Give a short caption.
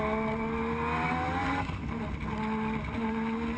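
Turbocharged 20B three-rotor rotary engine of a Mazda RX-7 race car at racing speed, heard from onboard. Its pitch climbs again and again as it accelerates through the gears, dropping at each shift and lift-off. It is running on only 8 psi of boost after losing boost pressure.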